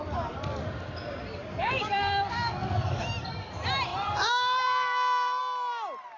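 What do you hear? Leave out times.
Basketball being dribbled on a gym floor amid players' and spectators' voices.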